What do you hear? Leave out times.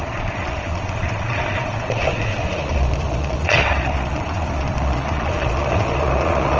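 A few scattered sharp chops as the blade of a Gerber Gator kukri machete strikes shrub branches.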